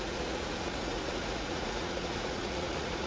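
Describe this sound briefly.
Steady drone of the B-25 Mitchell bomber's twin radial engines and propellers in cruise, heard from inside the cockpit with airflow noise over it.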